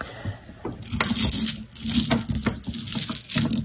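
Jewelry being handled on a cloth-covered table: beaded necklaces and metal chains rustling against the cloth with scattered light clicks, starting about a second in, with one sharper click shortly after.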